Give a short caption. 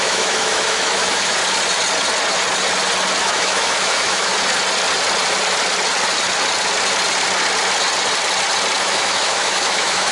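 Kubota rice combine harvester's diesel engine running steadily under working load, with a constant low hum and a continuous mechanical rattle.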